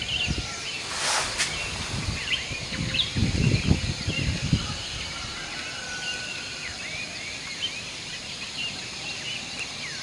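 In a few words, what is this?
volcano rumble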